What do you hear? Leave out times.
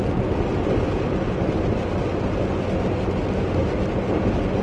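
Steady road noise inside a car driving on a wet highway: tyres hissing on the wet pavement over a low, even drone.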